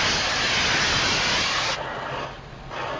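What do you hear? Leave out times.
Oxy-acetylene cutting torch hissing as it cuts through an old floor-pan fastener.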